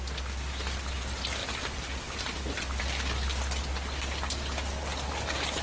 Bonaforth, leichter Sommerregen, hinter dem Stall
Hann. Münden, Germany, 23 July 2010, 09:10